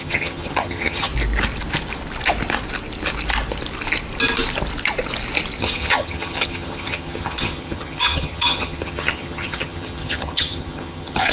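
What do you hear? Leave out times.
Close-up eating sounds of chewy noodles in spicy broth.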